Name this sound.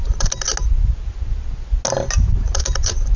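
air rifle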